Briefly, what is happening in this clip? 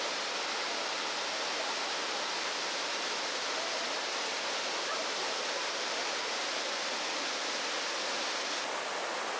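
Jōren Falls, a 25 m waterfall, pouring into its plunge pool: a steady, unbroken rush of falling water.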